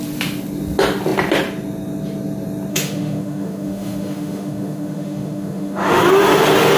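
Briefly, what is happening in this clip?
A robot vacuum is handled with a few sharp clicks and knocks over a low steady hum.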